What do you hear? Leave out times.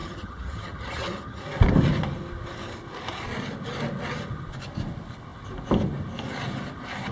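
Wooden floorboards being handled and shifted on a plank floor: irregular scraping and rubbing of wood on wood.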